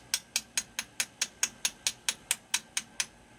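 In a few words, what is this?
ticking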